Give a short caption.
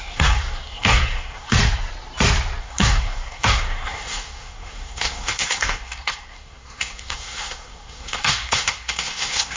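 Fiskars XA3 machete chopping into a spruce trunk.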